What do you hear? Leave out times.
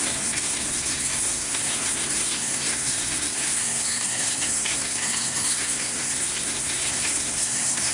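Water spraying into the drum of a Brastemp Vantage top-load washing machine during its fill, before the wash starts.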